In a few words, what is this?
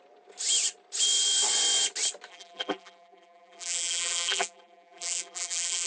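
drill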